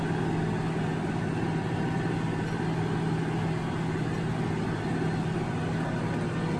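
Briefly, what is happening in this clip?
Engine of a 540-horsepower Case IH Steiger tractor running steadily under load while pulling a 26-foot disc tillage tool, heard from inside the cab as an even low hum.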